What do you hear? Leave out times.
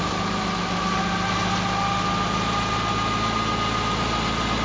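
Tractor-driven wheat thresher running steadily while being fed wheat, powered through its PTO shaft by a Fiat 640 tractor's diesel engine: a continuous low drone with a steady high whine over it.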